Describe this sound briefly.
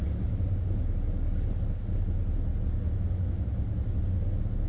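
Ship's machinery rumbling steadily, a deep continuous hum with a few brief dips.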